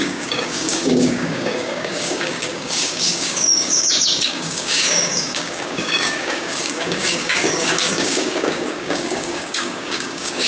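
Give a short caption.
Hands squishing rice with curry on plates, with chewing and lip smacks: a run of quiet, irregular wet clicks and squelches.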